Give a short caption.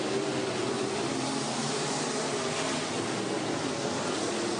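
A single dirt-track modified race car's engine running at speed, its pitch rising and falling over and over with the throttle through the turns.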